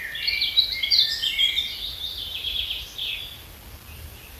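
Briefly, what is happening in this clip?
Songbirds singing, a run of high chirps and rapid trills phrase after phrase, with short pauses between.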